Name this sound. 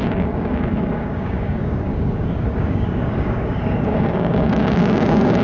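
jet aircraft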